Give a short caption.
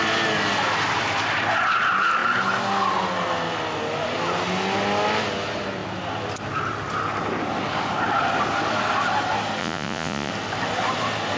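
Peugeot 205 Rallye's four-cylinder engine revving hard up and down between corners, with tyres skidding as the car slides around the cones.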